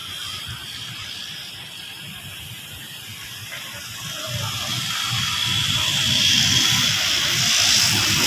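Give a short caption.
Street traffic noise, a vehicle's engine and tyre hiss growing steadily louder as it approaches.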